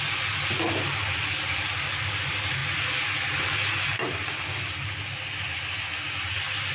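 Chicken, bitter gourd and onions sizzling in oil in a wok while being stirred with a metal spatula. A few sharp knocks of the spatula against the pan sound over the steady sizzle.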